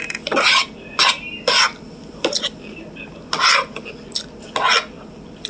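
A spoon scraping and clinking against a plate as it scoops up fried rice: a run of short, irregular scrapes and clicks.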